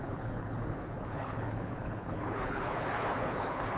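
Water splashing from a swimmer doing back crawl: pushing off, then kicking and windmilling arm strokes, the splashing growing louder about two seconds in. A steady low hum runs underneath.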